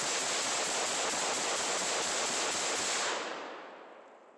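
Riley Defense RAK47C semi-automatic AK-47 rifle fired in a fast string of shots run close together, with Barnaul 123-grain lacquer-coated steel-case 7.62×39 ammunition feeding and cycling without a stoppage. The firing stops a little over three seconds in and the echo dies away.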